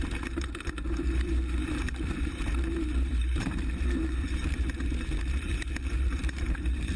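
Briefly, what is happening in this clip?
Steady wind rumble on the camera microphone with the rolling and rattling of a mountain bike riding a dirt forest trail, and now and then short knocks over bumps.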